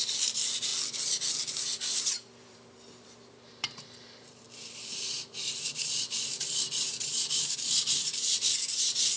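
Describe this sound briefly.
Knife blade being pushed back and forth on a coarse 320-grit Nubatama Bamboo waterstone, a rapid run of gritty scraping strokes.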